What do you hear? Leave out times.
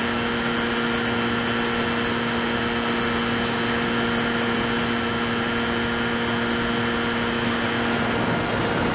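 Electric motor and propeller of an RC model airplane heard from on board, running steadily in flight with constant wind rush.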